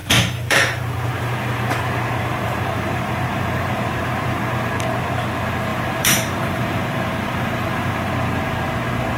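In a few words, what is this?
exhaust fan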